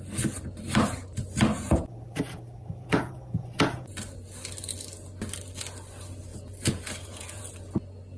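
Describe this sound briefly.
Vegetable prep on a plastic cutting board.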